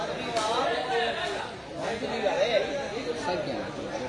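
Several people talking at once: loose, overlapping chatter of voices.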